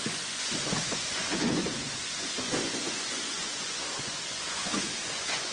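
Rustling of protective-suit fabric and irregular dull footsteps as a suited worker moves on foot, over a steady hiss.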